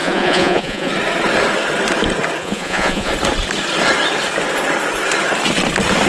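Specialized Turbo Levo electric mountain bike riding down a dirt forest trail: a steady rush of tyres on dirt, with scattered clicks and rattles from the bike over bumps that grow busier near the end.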